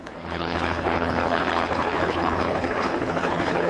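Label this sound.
helicopter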